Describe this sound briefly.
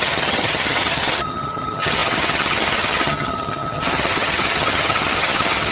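Helicopter door-mounted heavy machine gun firing three long bursts of automatic fire, with short gaps between them. A steady high whine is heard in the gaps and after the last burst.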